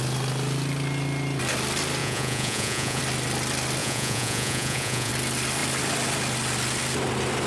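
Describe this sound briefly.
Tracked vehicle's engine running while the machine drives on its tracks.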